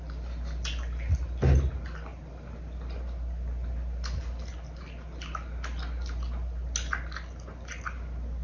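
Close-up eating of a saucy seafood boil: wet chewing, squishing and small clicks as food is handled by hand, with one dull knock just before one and a half seconds in.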